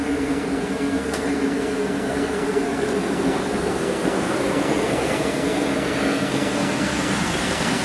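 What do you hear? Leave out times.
Electric locomotive-hauled passenger train of SNCF Corail coaches passing close by.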